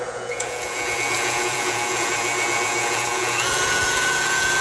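Electric tilt-head stand mixer running, its flat beater turning through thick cookie dough in a stainless steel bowl with a steady motor hum. A higher whine joins about three and a half seconds in.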